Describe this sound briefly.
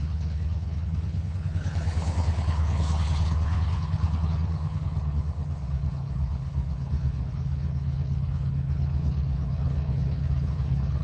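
Two TasRail diesel-electric locomotives, 2054 leading 2051, hauling a coal train: a deep, steady engine drone that grows louder as they approach.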